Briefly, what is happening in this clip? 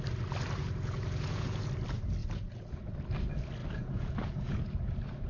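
Boat engine running steadily with wind buffeting the microphone.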